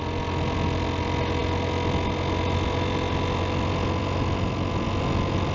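Motorcycle engine running steadily at cruising speed, under a constant rush of wind and road noise from riding on the open highway.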